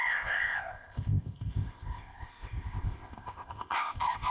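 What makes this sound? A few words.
rooster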